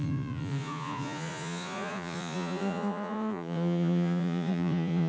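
Rally car engine under hard acceleration. Its pitch climbs steadily, drops sharply at an upshift about three seconds in, climbs again, and drops at a second upshift about four and a half seconds in.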